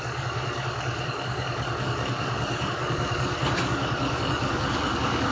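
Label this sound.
diesel locomotive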